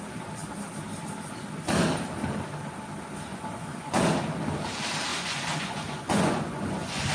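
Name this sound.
bang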